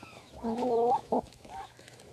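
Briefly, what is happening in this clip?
Free-range chickens calling.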